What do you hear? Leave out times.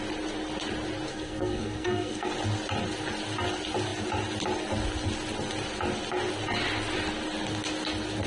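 Wooden spatula stirring diced onions and green chillies frying in oil in a nonstick kadai.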